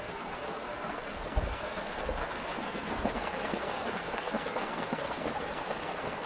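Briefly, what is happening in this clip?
River water running over boulders, a steady, even rush of water.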